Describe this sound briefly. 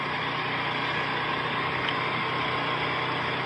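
Vehicle engine running at a steady, even hum.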